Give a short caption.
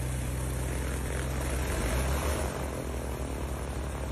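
A Cessna 310's twin six-cylinder piston engines running on the ground with both propellers turning: a steady low drone.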